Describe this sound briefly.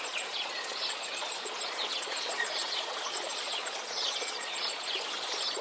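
Mutton pieces frying in hot oil in a pan, a steady sizzle with dense fine crackling.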